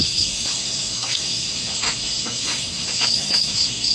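Steady high-pitched drone of insects, with a chirp repeating about four to five times a second in two short runs, one at the start and one near the end. A bump of phone handling at the very start.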